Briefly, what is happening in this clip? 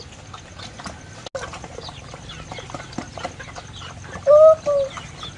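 Farmyard animal sounds: scattered faint chirps.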